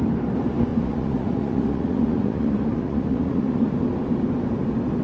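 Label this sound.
diesel engine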